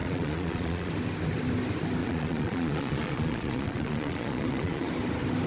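A steady low mechanical hum and rumble, with a faint held tone running through it.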